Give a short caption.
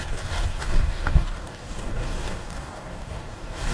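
Wind rumbling on the microphone, with rustling and clicks from handling bait packs in a cooler box.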